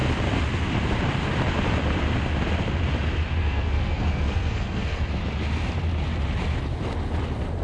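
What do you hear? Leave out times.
A car driving along, heard as steady wind buffeting the microphone over a constant low rumble of road and engine noise.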